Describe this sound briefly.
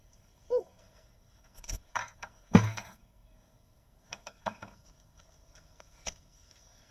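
Scattered faint knocks and clicks over a faint steady high tone.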